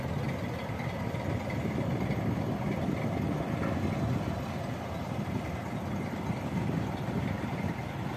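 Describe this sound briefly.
Freight train running past: a steady rumble of wheels on the rails.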